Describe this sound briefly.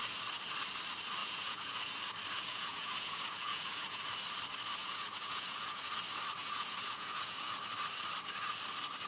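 Wind-up plastic chick toy's clockwork spring motor whirring steadily as the toy waddles, with a fine rapid ticking and a few sharper clicks. It slowly gets quieter as the spring runs down.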